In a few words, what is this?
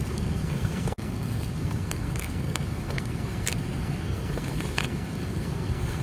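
hand mixing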